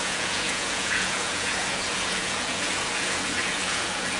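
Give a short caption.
Aquarium air stones bubbling steadily, a constant watery hiss with a few faint ticks, over a steady low hum.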